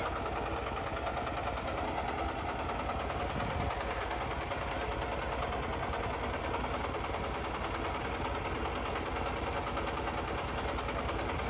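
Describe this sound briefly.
Kubota RT140 walking tractor's single-cylinder diesel engine running steadily while the tractor pulls a plough through dry soil.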